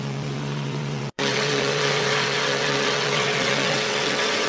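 Small outboard motor on a sailboat running at a steady pitch, a constant drone with water and wind noise over it. There is a very short break about a second in, and after it the water and wind noise is louder.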